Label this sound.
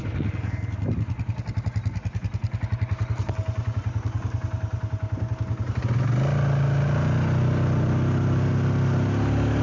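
quad bike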